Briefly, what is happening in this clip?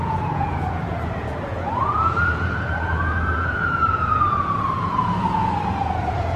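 Emergency vehicle siren wailing.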